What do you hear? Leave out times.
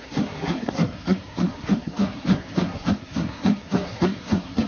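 Steam locomotive working along the line, its exhaust chuffing in a quick, even rhythm with steam hiss.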